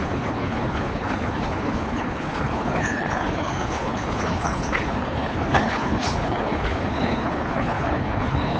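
Steady city road-traffic noise, with a few faint short high chirps and ticks now and then.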